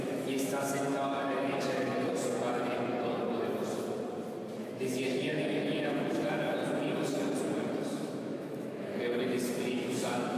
Chapinero Central, Bogotá, Colombia - Misa en la Catedral de Lourdes
Oraciones de domingo en la Iglesia de nuestra señora de Lourdes.
Cundinamarca, Colombia, 19 January 2014